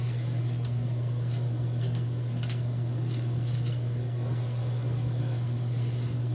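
A steady low hum, with scattered light clicks and taps as the small model steam engine and its flywheel are touched and picked up by hand.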